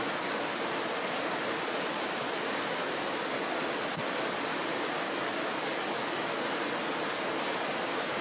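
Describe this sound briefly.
Shallow, stony mountain stream rushing steadily over rocks and a small riffle.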